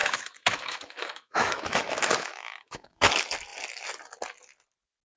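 A fork stirring stovetop stuffing mix in a pot: four or five rough, crunching strokes with short breaks between them.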